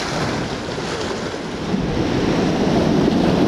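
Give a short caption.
Sea surf washing and breaking over shoreline rocks close by, with gusts of wind on the microphone.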